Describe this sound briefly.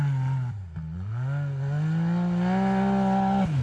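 Side-by-side UTV engine revving hard and falling back again and again as the machine slides and spins its studded tires on ice.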